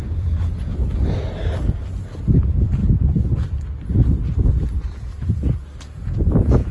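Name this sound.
door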